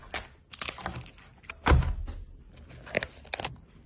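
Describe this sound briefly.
Close-up food-preparation noises: a run of sharp cracks, clicks and knocks as an eggshell and a cooked crab's shell are broken open, with scraping as the crab meat is worked into a bowl.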